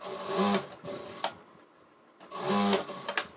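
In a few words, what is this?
sewing machine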